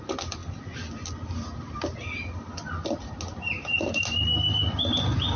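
Scattered light clicks and taps, with a bird's thin whistled call about three and a half seconds in, over a faint low background hum.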